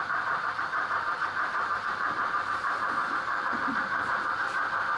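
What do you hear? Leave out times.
Märklin H0 model steam locomotive running, with a fast, even steam chuffing over a steady hiss.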